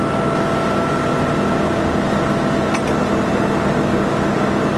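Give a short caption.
Engine-driven hydraulic power unit for Hurst rescue tools running steadily, with a steady whine over it that comes and goes as the tool works.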